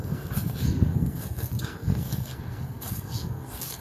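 Wind buffeting the microphone in an uneven rumble, with scattered crackles of footsteps on dry leaf litter and brush.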